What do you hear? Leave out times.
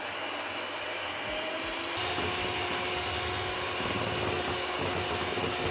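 Electric hand mixer running steadily, its beaters whipping cream and icing sugar toward soft peaks in a glass bowl.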